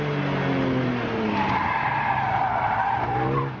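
Inside the cabin of an E46 BMW M3, its S54 inline-six revs drop while the tyres squeal for about two seconds under hard cornering. The engine revs rise again near the end.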